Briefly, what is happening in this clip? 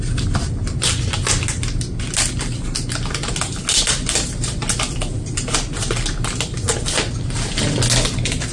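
Plastic protective wrap being peeled and unwrapped by hand, crinkling with many irregular small crackles and clicks.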